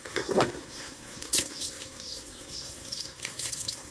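Water splashing and dripping as a Bernese Mountain Dog's soaked coat is washed by hand and rinsed from a plastic cup: scattered small splashes, a louder one about half a second in and a sharp one about one and a half seconds in.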